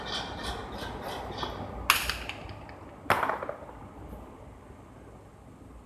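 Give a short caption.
A hard jai alai pelota cracking against the fronton's walls and floor, thrown and caught with cestas.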